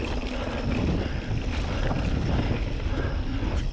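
Wind rumbling on the microphone over the noise of a mountain bike rolling down a rocky dirt trail, with tyre crunch and short rattles and clicks from the bike.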